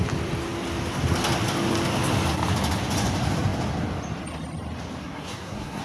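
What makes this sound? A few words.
vehicle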